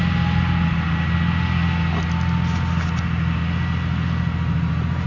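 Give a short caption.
Fendt Vario tractor pulling a slurry tanker, its diesel engine running with a steady low drone.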